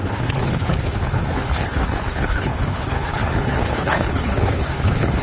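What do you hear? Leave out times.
Wind buffeting the microphone on a moving motorboat, over a steady rush of engine and water.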